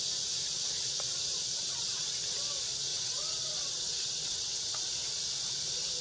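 Dense, steady high-pitched chorus of summer insects shrilling without a break. Faint short rising-and-falling calls or distant voices sound underneath it a second or so in.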